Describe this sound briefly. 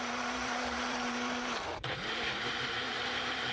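Baby Bullet personal blender running, pureeing canned petite diced tomatoes.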